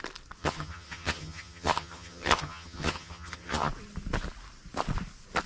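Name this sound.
footsteps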